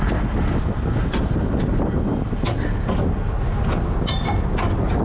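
Steady low rumble of the heavy rotator tow truck's diesel engine running, with metal gear in an open tool compartment knocking and clanking. Twice near the end, a metal piece clinks with a short ringing tone.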